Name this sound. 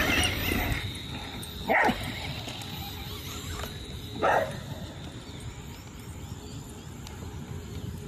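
dog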